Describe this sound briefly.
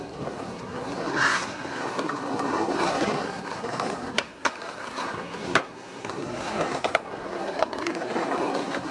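Skateboard wheels rolling over asphalt and concrete, with a dozen or so sharp wooden clacks of the deck popping and landing spread through.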